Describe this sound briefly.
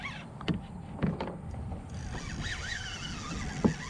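Spinning reel whining in stretches as line is cranked in against a hooked fish, its pitch wavering up and down.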